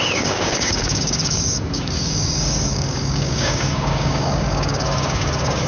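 Crickets trilling in fast, even pulses, over a low steady hum.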